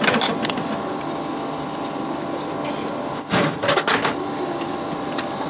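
Food vending machine's delivery mechanism running with a steady whir while it moves the chosen item to the pickup tray, with clusters of clunks and knocks near the start and again about three and a half seconds in.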